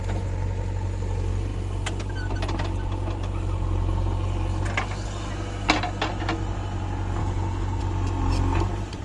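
JCB 3DX backhoe loader's diesel engine running steadily under load as it digs and dumps sand, with a few sharp knocks about one and a half, four and a half and five and a half seconds in. The engine sound drops away near the end.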